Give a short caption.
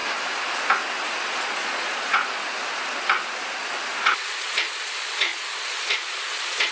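Cleaver knocking on a wooden cutting board as bitter melon is sliced.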